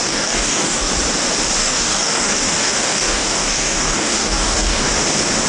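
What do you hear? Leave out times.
Small waves of a calm sea washing onto a sandy beach, a steady surf hiss.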